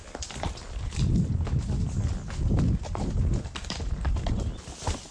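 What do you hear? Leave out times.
Horses walking on a hard, dry woodland dirt track, hooves clopping.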